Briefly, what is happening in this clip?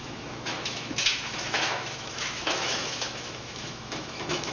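Shredded mixed waste (plastic, paper and wood ground in a hammermill hog) tipped from a steel drum into a galvanized metal trash can, rustling and pattering down with irregular clatters and knocks of metal on metal.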